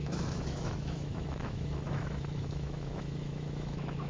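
Motorcycle-and-sidecar engine running at a steady cruise, a constant low hum, with wind and road noise from riding along.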